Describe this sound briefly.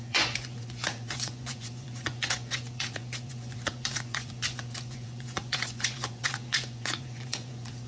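A deck of oracle cards being shuffled by hand, with irregular sharp snaps and taps of the cards, a few of them louder. A steady low hum runs underneath.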